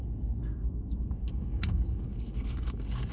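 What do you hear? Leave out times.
Hands opening a small package.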